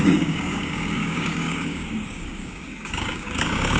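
Diesel farm tractor engine labouring as it hauls a heavily loaded brick trolley, with a loud burst at the start. The engine note falls away a little before three seconds in, then picks up again.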